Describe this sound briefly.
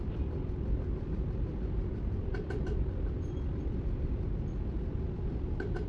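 Steady low machine hum and rumble.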